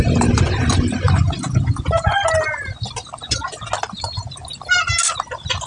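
Light clinks and scrapes of a spoon against cookware, with a short animal call about one and a half seconds in and a louder, sharper animal call near the end.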